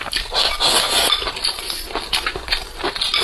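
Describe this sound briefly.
A person eating braised fish with chopsticks, close to a lapel microphone: continuous chewing and biting with many short clicks.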